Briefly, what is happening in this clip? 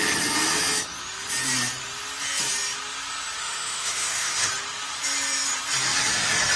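Mains-powered electric power tool working in repeated passes.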